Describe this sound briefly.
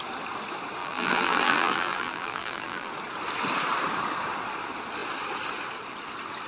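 Sea waves breaking and washing in.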